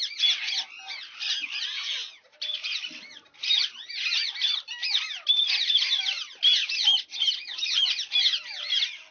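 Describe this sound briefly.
A colony of Indian ringneck parakeets squawking and screeching without pause, many high-pitched calls overlapping.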